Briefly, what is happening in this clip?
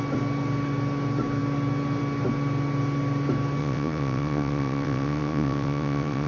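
Sintron kit 3D printer running a print: its motors hum and whine steadily as the print head moves, with faint ticks now and then.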